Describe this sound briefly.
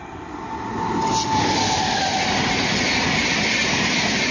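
Electric-hauled express train passing through a station at high speed without stopping.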